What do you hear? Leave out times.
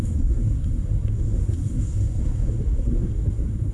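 A steady low rumble.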